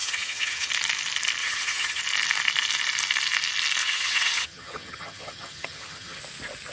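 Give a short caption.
Minced meat frying in a frying pan of potatoes and onions over a campfire.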